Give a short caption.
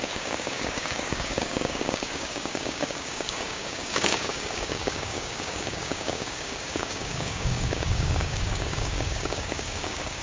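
Steady rain falling on wet leaf litter, a dense patter of drops.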